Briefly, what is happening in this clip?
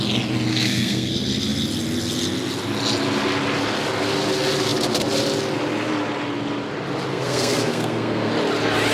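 V8 stock-car-style race car engines revving and passing at speed, with pitch rising and falling through gear changes.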